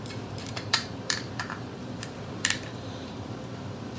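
A metal fork tapping and scraping against a sardine tin's lid as it is pried open after the pull-tab broke off: a handful of sharp, scattered clicks a few tenths of a second to half a second apart.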